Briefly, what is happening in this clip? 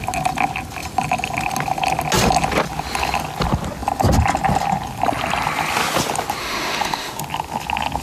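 Freshly boiled water poured in a thin stream from an MSR WindBurner stove pot into a paper-filtered pour-over coffee cone.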